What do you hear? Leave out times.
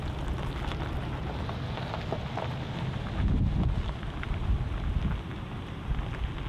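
A Toyota Tundra pickup's engine running at low speed as it tows a loaded trailer over a gravel clearing.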